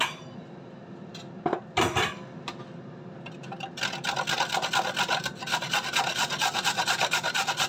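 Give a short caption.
A carrot being grated on a stainless-steel box grater.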